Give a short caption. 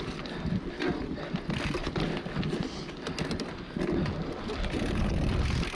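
Mountain bike, a 29-inch hardtail, riding fast down a dirt trail: tyres rumbling over the ground and the bike rattling, with frequent sharp knocks from roots and rocks. Wind buffets the microphone.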